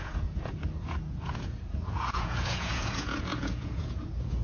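Small red Spider-Man toy car's plastic wheels scraping over rough concrete as it is driven into a hollow plastic bowling pin and knocks it over, with a run of sharp clicks and clatters.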